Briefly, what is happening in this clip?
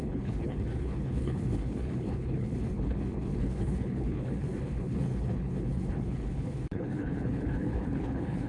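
Airbus A320 cabin noise in flight: a steady low rumble of the CFM56 engines and airflow.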